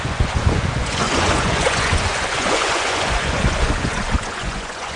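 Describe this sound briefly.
Small wind-driven waves lapping and washing over a pebble lake shore, with wind rumbling on the microphone.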